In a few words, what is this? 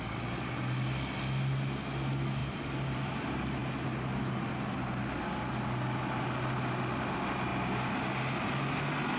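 fire engine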